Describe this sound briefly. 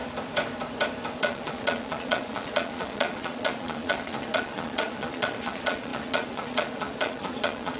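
Antique Märklin toy steam traction engine running and driving a tin carousel by a belt.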